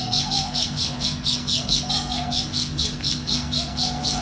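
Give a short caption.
Birds calling.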